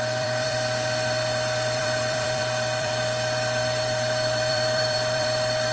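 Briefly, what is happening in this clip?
Vacuum cleaner running steadily with a constant whine, its hose nozzle sucking loose static grass off model scenery.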